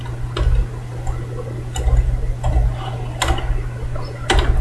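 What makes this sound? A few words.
computer keyboard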